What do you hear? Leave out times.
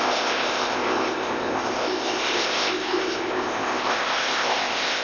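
Wind buffeting the microphone over rushing water and bow spray as a Class40 racing yacht drives hard through rough seas.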